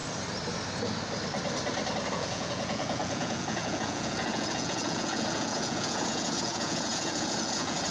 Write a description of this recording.
Men and machines at work on a road under the bridge. They're working on the public and private reconstruction after the Earthquake of 2009.